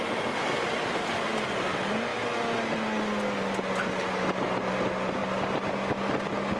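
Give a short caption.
A 2007 Lotus Exige S's supercharged four-cylinder engine, heard from inside the cabin, running at a steady pitch under way with road and wind noise.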